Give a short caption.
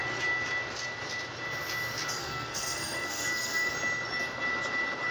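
A Metra diesel-hauled commuter train passing a grade crossing.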